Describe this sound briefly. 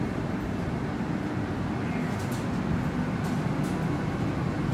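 Steady low rumble of vehicle traffic around a station footbridge, with faint footstep clicks now and then.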